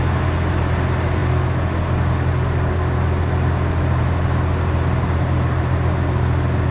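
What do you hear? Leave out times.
Battery-powered trolleybus on the move.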